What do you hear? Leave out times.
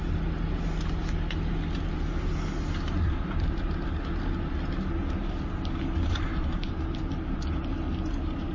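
Engine hum and low road rumble inside the cabin of a car driving along, with a few brief knocks from bumps in the road.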